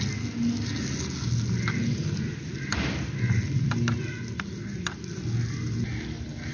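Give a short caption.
A small metal spoon stirring chicken pieces in a miniature aluminium kadai, with a light frying sizzle and now and then a sharp clink of the spoon against the pan.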